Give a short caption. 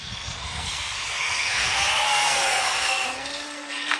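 ARRMA Typhon 6S 1/8-scale electric buggy with a Hobbywing MAX8 ESC and 4274 2200kV brushless motor on a full-throttle speed run. The motor whine rises in pitch as the buggy accelerates and grows louder.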